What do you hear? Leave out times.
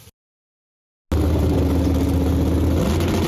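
Drag-racing pickup truck's engine at high revs, rising in pitch and fading as the truck pulls away.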